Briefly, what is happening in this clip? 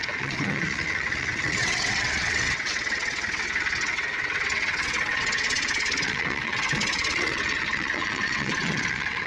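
Eicher 480 tractor's diesel engine running steadily while pulling a loaded trolley, with a few brief knocks along the way.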